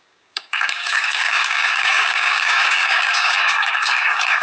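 Audience applauding, starting suddenly just under a second in after a moment of silence.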